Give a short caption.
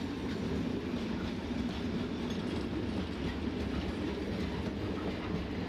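Long freight train of covered hopper wagons rolling past: a steady rumble with the clickety-clack of wheels over rail joints.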